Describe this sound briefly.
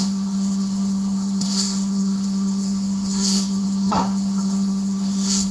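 Coal forge fire being worked with a steel poker.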